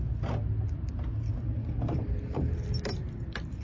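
Car keys jingling and clicking a few times as they are fished out, over a low steady vehicle rumble.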